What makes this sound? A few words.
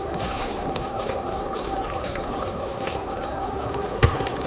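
aluminium foil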